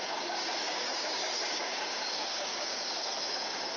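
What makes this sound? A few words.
freight train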